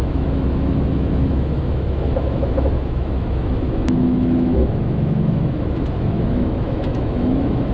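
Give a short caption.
Mercedes-AMG GT43's turbocharged inline-six on its stock exhaust, heard from inside the cabin at highway speed: a steady low engine drone under road and tyre noise. The engine note shifts several times as the revs drop and rise.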